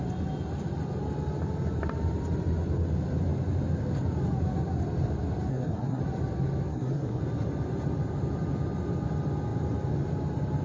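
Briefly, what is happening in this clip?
Car driving on a wet road, heard from inside the cabin: a steady low rumble of engine and tyres with road hiss. A faint wavering tone drifts up and down above it.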